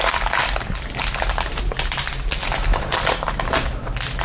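Thin plastic bag crinkling as it is handled, with a clear plastic blister tray: a run of irregular crackles with a few sharper ones, about half a second in and near the end.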